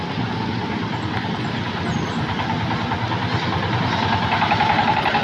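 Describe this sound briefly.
Motorcycles and other road traffic running past.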